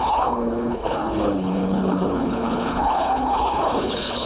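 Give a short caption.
Car-chase sound from an old film soundtrack: car engines running hard and tyres squealing, with pitch glides rising and falling throughout.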